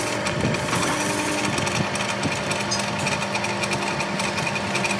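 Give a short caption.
Metal lathe running, a twist drill in the tailstock boring into a spinning metal workpiece held in a three-jaw chuck: steady machine hum with the noise of the drill cutting.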